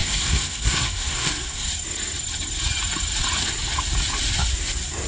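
Tall grass rustling and swishing as two puppies wrestle and chase each other through it, with a few soft scuffles. A steady high insect drone runs underneath.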